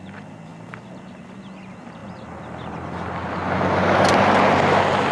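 A car coming up and driving past on a paved road. Its engine hum and tyre noise build steadily, peak loudly about four and a half seconds in, then begin to fade.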